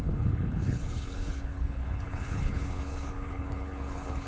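Wind buffeting the microphone in uneven low rumbles, over the steady hum of a distant engine that holds one pitch.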